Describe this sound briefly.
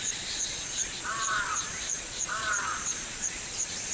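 Countryside summer-morning ambience.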